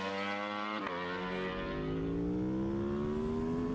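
V4 sport motorcycle engine accelerating hard: a steady note, a sharp break about a second in, then the pitch climbing steadily as it revs up through a gear.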